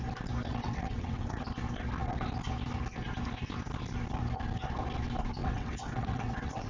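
Steady background hiss with a low electrical hum: room noise picked up by a webcam microphone.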